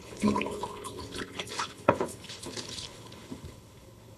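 Liquid poured from a jug into a glass, with a short steady hum near the start and a sharp knock about two seconds in.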